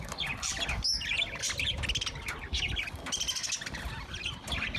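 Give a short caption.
A flock of budgerigars chirping over one another in a steady stream of short, high calls.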